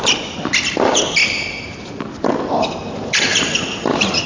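Tennis rally on a hard court: a series of sharp racket strikes and ball bounces about a second apart, with sneakers squeaking on the court surface between shots.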